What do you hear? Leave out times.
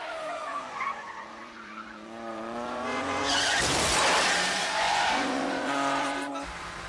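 Car-chase soundtrack: car engines revving hard and tyres squealing.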